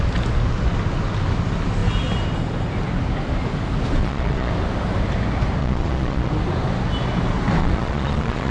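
Steady low rumble of passing road traffic mixed with wind noise on the microphone.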